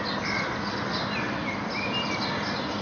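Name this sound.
songbird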